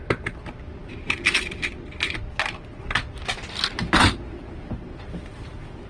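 Small metal jewelry findings clicking and rattling as they are rummaged through in search of a lobster clasp: about a dozen light, irregular clicks, the loudest about four seconds in.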